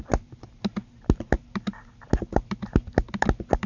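Typing on a computer keyboard: a run of quick, irregular keystrokes that come more thickly in the second half.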